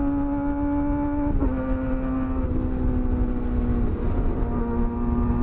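Sport motorcycle engine heard from on board while cruising, a steady high engine tone over wind rumble on the microphone. It shifts up a gear about a second in, and the tone then settles a little lower twice as the bike eases off.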